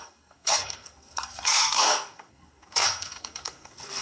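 Plastic toy dart blasters being handled: three bursts of sharp plastic clacks and rattling, about a second apart, the middle one the longest.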